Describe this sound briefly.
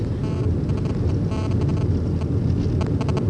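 Steady road and engine rumble heard inside the cabin of a moving car.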